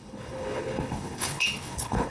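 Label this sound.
spoon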